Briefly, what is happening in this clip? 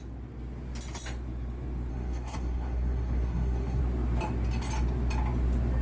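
A steady low machine hum runs throughout.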